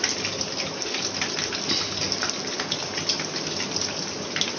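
Beef jali kababs shallow-frying in hot oil in a pan, the oil sizzling steadily with many small crackles.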